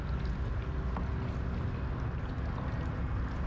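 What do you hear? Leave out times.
Steady low rumble of wind and water around a fishing kayak on open water, with a few faint clicks.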